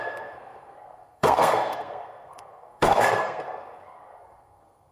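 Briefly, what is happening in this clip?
Glock 19 Gen 5 9 mm pistol fired slowly with tracer rounds.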